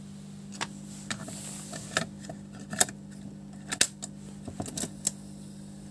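Irregular plastic and metal clicks and clacks as a cassette is pushed into the carriage of an old cassette-deck mechanism and handled, about a dozen sharp clicks spread over several seconds. A steady low electrical hum runs underneath.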